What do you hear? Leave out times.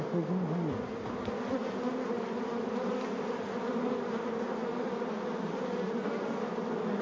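Dense, steady buzzing of a wild honeybee colony disturbed as its combs are cut out and lifted.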